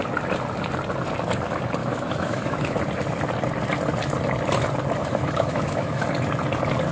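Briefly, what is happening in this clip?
Fish curry simmering in an aluminium pot on a gas stove: a steady bubbling, with many small pops from bursting bubbles.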